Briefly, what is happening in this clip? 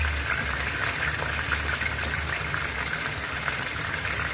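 Chicken wings shallow-frying in hot oil in a wok: a steady sizzle with many small crackles and pops, over medium-low heat as the wings finish browning.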